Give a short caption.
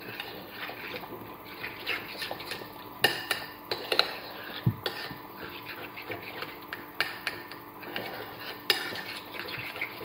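Metal spoon scraping and clinking lightly against a ceramic plate as it stirs a thick paste of chortan (dried matsoni) and water into a smooth sauce. Faint, irregular small clicks and scrapes throughout.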